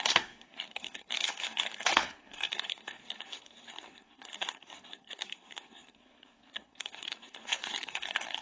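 A white mailer envelope being torn open by hand: crinkling and crackling, with a few sharp rips and a short quieter spell about five and a half seconds in.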